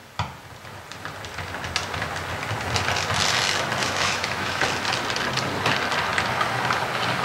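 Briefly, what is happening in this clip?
H0-scale model train, an SU46 diesel locomotive model pulling a passenger coach, running along the layout track: wheels clicking over rail joints and points, growing louder as it approaches.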